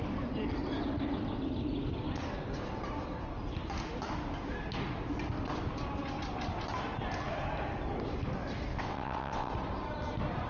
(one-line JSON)
{"title": "Shipilovskiy Proyezd, строение, Moskva, Russia - Evening in the park. 8 years later.", "date": "2019-04-30 18:30:00", "description": "Park, Volleyball, Badminton, Birds, Pedestrians.\nTascam DR-100 MkIII, int. mics.", "latitude": "55.61", "longitude": "37.69", "altitude": "178", "timezone": "Europe/Moscow"}